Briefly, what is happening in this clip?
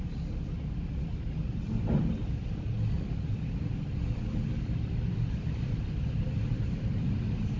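ET2M electric train pulling away, heard from inside a carriage: a steady low rumble of wheels and running gear that grows slowly louder as the train gathers speed.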